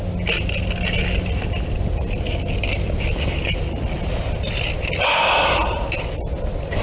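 Via ferrata carabiners clinking and scraping on the steel safety cable as the climber moves along it, with scattered sharp clicks and a louder rasping rub about five seconds in.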